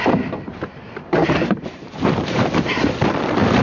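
Plastic snack bags and a large plastic trash bag crinkling and rustling as they are shifted around in a dumpster, in irregular bursts.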